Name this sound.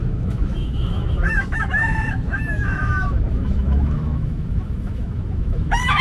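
rooster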